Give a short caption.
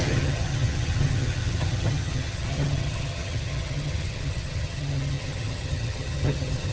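2011 Hyundai Sonata's four-cylinder engine started by push button.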